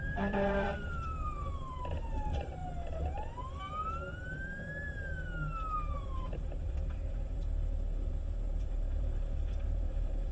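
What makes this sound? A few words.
siren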